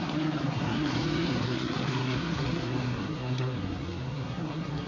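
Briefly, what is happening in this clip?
Road traffic engines running steadily as a continuous hum, with a few light clicks of a metal spoon against a ceramic bowl.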